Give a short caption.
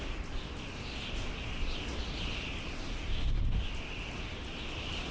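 Strong wind howling in gusts, with low rumbling buffets that swell and fade and a high, wavering hiss that rises and falls in pitch.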